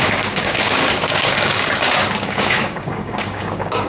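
Frozen diced peppers being stirred into tomato sauce in a stainless steel saucepan with a spatula: a dense run of scraping and clattering, then a single sharp knock near the end.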